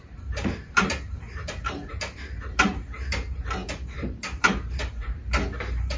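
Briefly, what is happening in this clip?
An 1862 Black Forest carillon tall-case clock's movement ticking steadily and faintly; its bells are not ringing.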